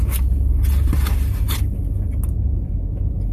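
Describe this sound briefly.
Close-up eating sounds: saltine crackers topped with chicken salad crunching and being chewed, with scattered crinkles and scrapes of cellophane cracker packets and a plastic takeout tray. A steady low hum sits underneath inside the car cabin.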